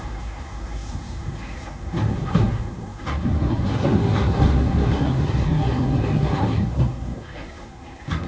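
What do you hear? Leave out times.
A coaling crane's grab working over a narrow-gauge steam locomotive, with a low rumble of machinery and coal handling and a few clanks.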